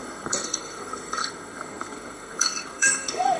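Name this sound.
fork on plate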